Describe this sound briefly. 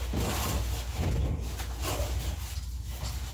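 Stored items being shifted and handled by hand: irregular knocks, clunks and rustling.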